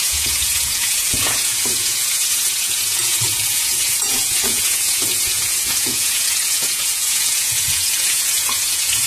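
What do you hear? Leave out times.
Marinated moray eel pieces and small whole fish sizzling in oil in a frying pan, a steady hiss, with a few light clicks.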